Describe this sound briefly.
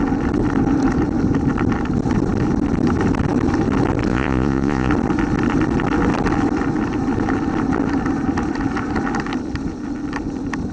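Mountain bike riding noise from an on-board camera: wind on the microphone and tyres rolling over dry leaf litter, with short clicks and rattles from the bike over bumps.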